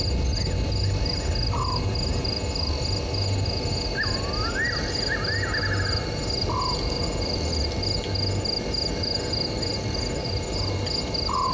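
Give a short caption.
Night bush ambience: a steady, fast-pulsing chorus of crickets.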